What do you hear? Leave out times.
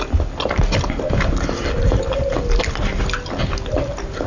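Two people chewing and biting fried duck and rice eaten by hand, with many short, sharp mouth clicks.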